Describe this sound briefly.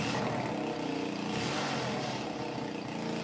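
A go-kart's 110cc single-cylinder four-stroke engine running loud and steady just after starting.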